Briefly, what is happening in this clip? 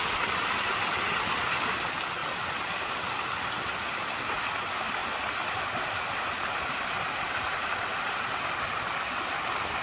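Steady rush of falling water, an unbroken even hiss without pitch, beginning and ending abruptly.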